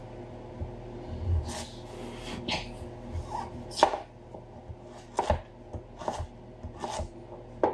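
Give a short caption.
Kitchen knife chopping on a cutting board.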